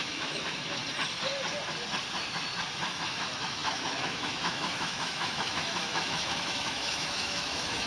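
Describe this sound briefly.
The 1925 Côtes-du-Nord steam locomotive approaches and draws its train past, steam exhaust chuffing in a fast, even rhythm that grows steadily louder as it nears.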